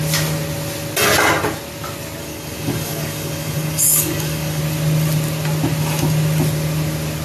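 A pan lid set down with a short metallic clatter about a second in, then a lighter click a few seconds later, over a steady low hum.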